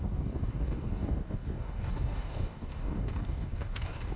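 Airflow buffeting the microphone of a camera mounted on a human-powered aircraft's tail boom: a loud, steady low rumble of wind noise, with a few faint clicks about two and four seconds in.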